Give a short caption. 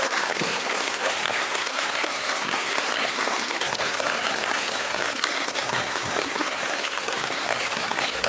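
Concert audience applauding: dense, even clapping that holds at a steady level.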